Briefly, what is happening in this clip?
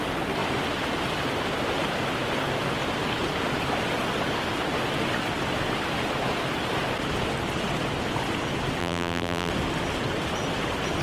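Fast rocky stream rushing over boulders, a loud, steady roar of water. Faint, high bird peeps come through in short runs now and then.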